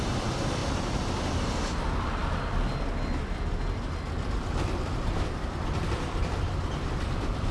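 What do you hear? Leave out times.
Bus engine drone and road rush heard from the driver's cab while driving: a steady low engine hum under tyre and wind noise.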